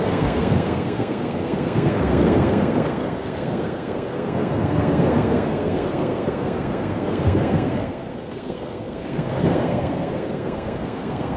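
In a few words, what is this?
wind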